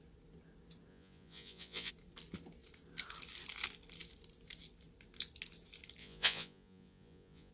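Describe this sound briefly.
Plastic wrapping being torn and peeled off a spool of leather lace: irregular crinkling and tearing in bursts, with quieter gaps between them.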